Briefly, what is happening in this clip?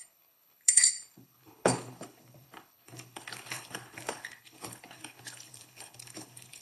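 Metal spoon stirring and scraping against a glass bowl, working borax activator into slime.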